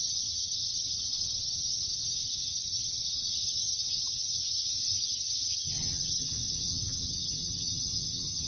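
Cicadas singing in a steady, continuous high buzz. A low rumble sits underneath and grows louder about five and a half seconds in.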